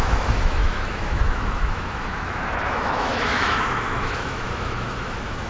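Outdoor street ambience with traffic: a steady low rumble, and a passing vehicle that swells and fades about three and a half seconds in.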